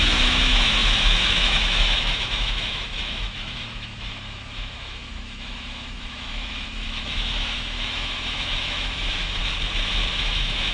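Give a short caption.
Motorcycle engine running as the bike is ridden, heavy wind rush over the camera microphone throughout.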